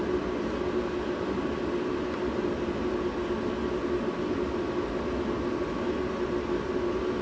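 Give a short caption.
Steady drone of running machinery with a constant hum, unchanging throughout.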